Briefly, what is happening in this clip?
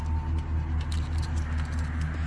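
A motor vehicle engine idling.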